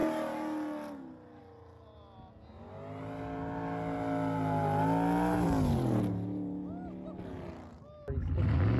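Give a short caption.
A car or truck engine revving hard during a burnout, the pitch climbing and falling in repeated pulls over the squeal of spinning tyres.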